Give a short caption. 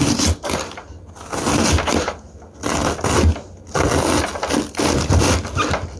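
Kitchen knife slicing a head of cabbage into thin shreds on a board, one cut after another.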